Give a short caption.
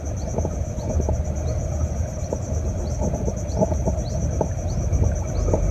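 Insects in riverside vegetation droning steadily at a high pitch.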